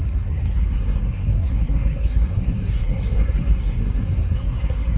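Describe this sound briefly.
Harbour ambience.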